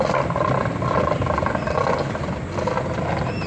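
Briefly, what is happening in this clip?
A small child making growling engine noises with his voice while pushing a plastic toy tractor across a concrete floor.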